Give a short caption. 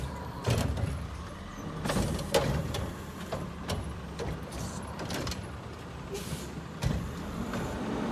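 Mack LEU garbage truck with a Heil Freedom body running as it pulls up along the carts.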